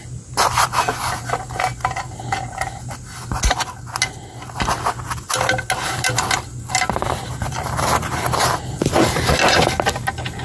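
Irregular scrapes, rustles and small clicks of hands handling a steering gear bushing and the steel sector gear plate, with one sharp click about three and a half seconds in and a denser burst of scraping near the end.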